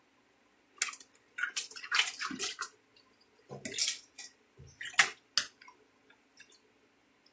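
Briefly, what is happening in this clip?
A macaque's hands splashing and slapping water in a stainless steel bowl sitting in a metal sink, in several short bursts.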